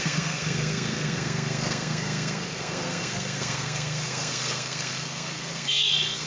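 Water splashing as a bicycle is pushed through shin-deep floodwater by someone wading, over a steady low engine hum. A brief sharp, high sound comes about five and a half seconds in.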